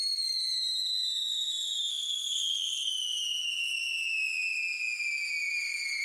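Firework sun wheel (Pyrotrade W40-silver 'Silber Sonne') spinning and whistling: one unbroken whistle that slowly falls in pitch, over a faint hiss.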